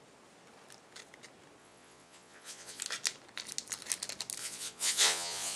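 Pokémon card packaging crinkling and tearing as a new booster pack is opened: a quiet stretch, then crisp crackly rustling from about two seconds in, loudest near the end.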